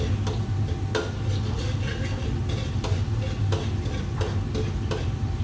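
Metal ladle stirring in a steel wok, scraping and knocking against the pan about once a second, over a steady frying sizzle and a low steady hum.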